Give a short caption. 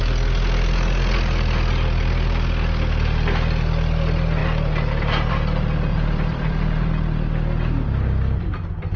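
Propane-fuelled Hyster forklift engine running steadily just after a cool-weather start.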